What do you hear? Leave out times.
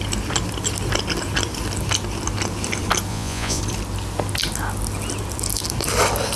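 Close-up eating sounds: biting and chewing a sauced chicken wing, with scattered sharp clicks and crunches, over a faint steady low hum.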